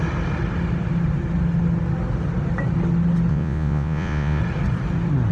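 Steady low mechanical hum from a running machine or engine, holding one pitch throughout.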